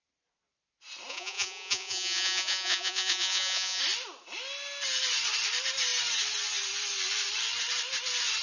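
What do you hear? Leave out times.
Small handheld rotary sanding tool running and grinding down a plastic weld on a car's plastic timing belt cover, its motor pitch wavering as it is pressed on the work.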